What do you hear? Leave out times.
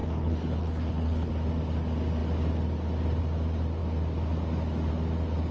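Steady drone of a small propeller plane's engine and propeller, heard inside the cabin in flight: a deep, even hum with a few steady tones above it and a constant rush of noise, unchanging throughout.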